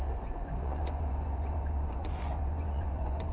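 Cabin drone of a square-body VW Gol 1.6 CHT's engine and tyres on a wet road while driving. The drone dips and shifts briefly under half a second in, and the windscreen wipers give a light tick about once a second.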